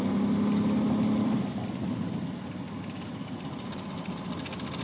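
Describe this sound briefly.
Light single-engine aircraft's piston engine and propeller, heard from inside the cockpit, running at low power through the landing rollout and taxi.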